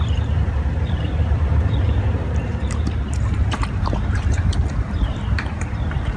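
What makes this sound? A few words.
bird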